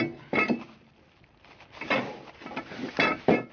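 Bubble-wrapped metal parts being handled and set down on a plywood board: several clinks and knocks with a short metallic ring, amid the rustle of plastic wrap.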